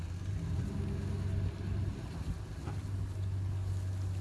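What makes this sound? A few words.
truck engine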